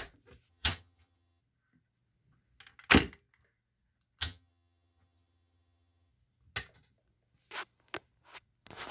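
Sharp clicks and knocks from a hand handling a model lowrider car and swinging its door open: about seven separate clicks, the loudest a little over half a second in and about three seconds in, then a rustle of handling near the end.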